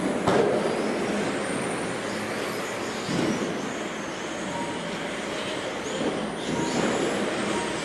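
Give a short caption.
RC model race trucks lapping an indoor track: high motor whines rising and falling as the trucks pass, over a steady haze of tyre and drivetrain noise.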